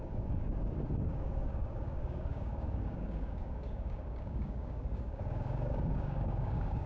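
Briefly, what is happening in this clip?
Honda RS125 Fi underbone motorcycle's single-cylinder four-stroke engine running steadily as it rides slowly, with a few slight rises in pitch along the way.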